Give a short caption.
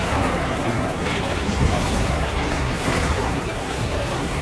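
Stormy wind-and-surf ambience.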